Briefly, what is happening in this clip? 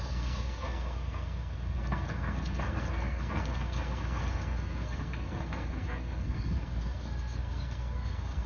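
Hitachi Zaxis 200 hydraulic excavator working.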